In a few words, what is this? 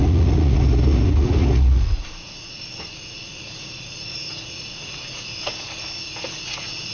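car exhaust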